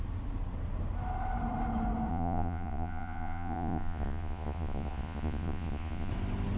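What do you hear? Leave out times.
2017 Subaru BRZ's stock 2.0-litre flat-four at full throttle, heard inside the cabin, held near 6,700 rpm in third gear.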